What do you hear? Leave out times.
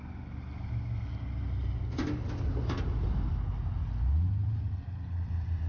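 A car driving.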